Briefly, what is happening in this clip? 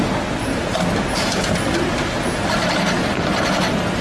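GR-268 double-thread inseam sewing machine stitching a shoe: it runs in short bursts of rapid needle strokes.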